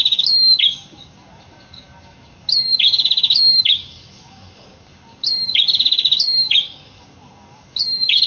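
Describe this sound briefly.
A male and female prenjak kepala merah (red-headed prenjak, a small rufous-crowned warbler) calling together.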